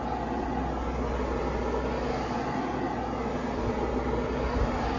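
Handheld MAPP gas torch burning with a steady hiss, its flame played over a rubber drip rail to soften it.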